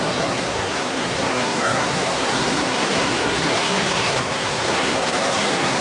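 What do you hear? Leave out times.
Muddy floodwater from a flash flood rushing through a narrow village street, a loud steady rush of fast-moving water.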